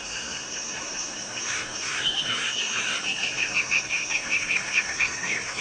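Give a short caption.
Steady high-pitched drone of insects throughout, with birds calling over it.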